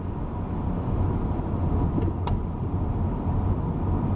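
Steady low rumble of a car's engine and road noise heard inside the cabin while driving, with a faint click about two and a half seconds in.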